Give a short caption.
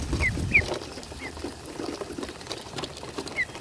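Ducklings peeping, with about five short, high, falling peeps, over a steady patter of small ticks from bills pecking seed off a wooden dock.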